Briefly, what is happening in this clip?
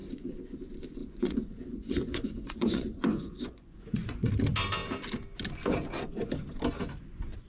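Hands working wires and connectors in a heat pump's outdoor-unit control panel while swapping out the defrost board.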